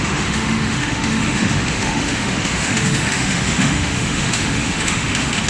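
Richpeace bulky fabric spreading machine running along its table, laying fabric: a steady mechanical rumble with light clicks and rattles, which come more often near the end.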